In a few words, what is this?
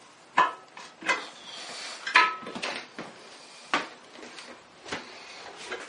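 clatter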